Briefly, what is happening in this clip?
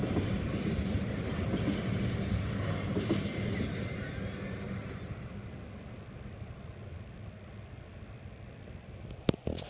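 Slow freight train of intermodal cars rolling past on the rails.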